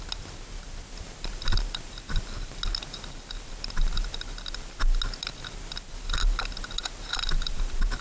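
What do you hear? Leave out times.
Irregular crackling and clicking picked up by an underwater camera rig deep below the surface, over a faint steady hum.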